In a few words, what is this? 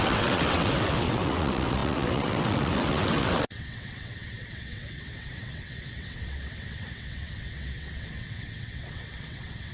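ocean waves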